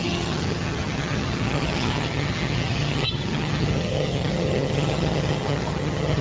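Steady, loud engine and road-traffic noise from vehicles running close by.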